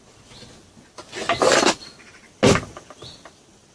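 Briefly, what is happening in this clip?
Wooden toolbox handled: its sliding lid pushed shut with a knock.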